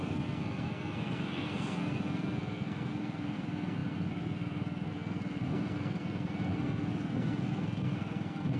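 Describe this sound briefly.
A Hero HF Deluxe motorcycle runs steadily at road speed, with road noise, riding close behind a JCB backhoe loader's engine.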